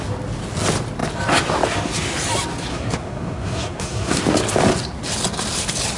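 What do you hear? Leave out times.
Hands handling a Prada Re-Nylon tote bag: the nylon fabric and the plastic wrap on its handles rustle and brush in short, irregular bursts.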